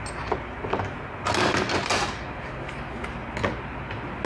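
Scattered plastic clicks and knocks from a laptop being handled on a workbench, with a louder cluster of knocks about one and a half seconds in and one sharp click near the end.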